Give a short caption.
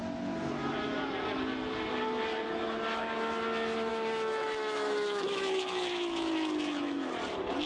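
BMW M1 race cars' unmuffled 3.5-litre straight-six engines screaming at full throttle: the engine note climbs steadily.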